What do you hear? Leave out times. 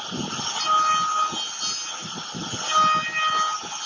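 CNC router spindle carving a relief pattern into a wooden board: a steady rough cutting noise, with a high whine at a fixed pitch that keeps coming and going in short spells as the bit cuts.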